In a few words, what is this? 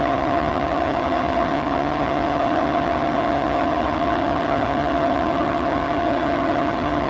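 milling machine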